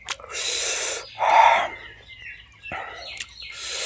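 Close-miked eating sounds as a man sucks and slurps gravy off a chicken leg piece. There are about four breathy slurps; the second, about one and a half seconds in, is the loudest.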